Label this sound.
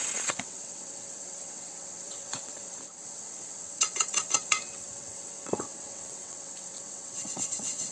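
arc welding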